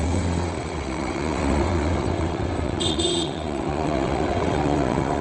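Rumble of a Yamaha motorcycle riding in slow city traffic, with wind on the microphone. A vehicle horn toots twice in quick succession about two and a half seconds in.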